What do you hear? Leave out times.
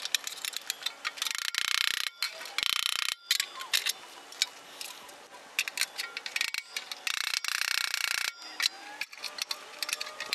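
Body hammer striking the flange of a metal door skin against a hand-held dolly to fold it over: runs of rapid metallic taps with short pauses between them, some lightly ringing.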